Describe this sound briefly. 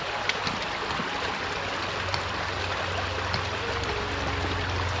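Steady rush of running water.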